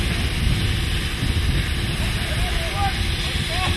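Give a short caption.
Cab noise of a steam locomotive under way: a loud, steady running noise with a low hum.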